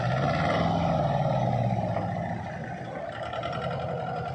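Mahindra Jivo 245 DI mini tractor's two-cylinder diesel engine running steadily as the tractor drives round in a tight turn, easing off slightly after about two seconds.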